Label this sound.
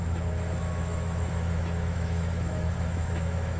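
hum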